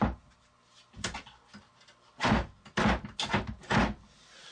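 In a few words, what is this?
knocking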